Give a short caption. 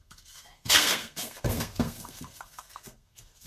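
Potting compost scooped and pressed into small plastic plant pots.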